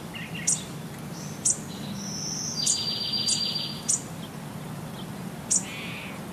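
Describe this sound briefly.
Bird chirps in a repeating loop.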